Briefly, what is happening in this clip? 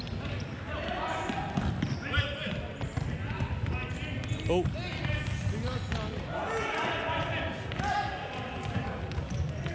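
Futsal ball being kicked and bouncing on a hardwood sports-hall floor in a large hall, with repeated short thuds throughout. Indistinct voices of players calling out run through it.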